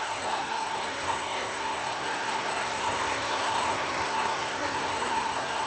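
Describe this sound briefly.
Bissell CrossWave wet-dry floor cleaner running steadily while washing a rug, its motor and brush roll making a steady whine over a hiss. The whine dips slightly in pitch now and then as the cleaning head moves over the rug.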